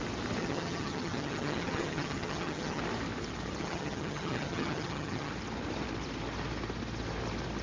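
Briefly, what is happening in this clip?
Mi-8/Mi-17-family twin-turbine transport helicopter running on the ground as it taxis, a steady rotor and turbine noise with a low hum. Wind buffets the microphone.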